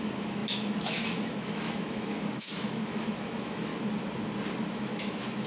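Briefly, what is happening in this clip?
Golgappas (pani puri) eaten in quick succession.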